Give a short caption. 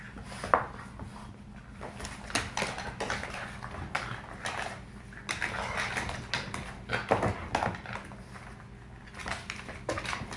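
Two dogs play-fighting on a wooden parquet floor: irregular scuffling, claws clicking on the boards and mouthing.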